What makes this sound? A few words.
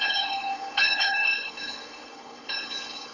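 bell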